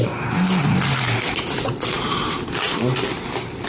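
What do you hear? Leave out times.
Foil wrapper of a trading-card booster pack being torn open and crinkled by hand, with sharp crackles scattered throughout.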